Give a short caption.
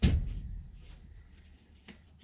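Building materials being handled and set down.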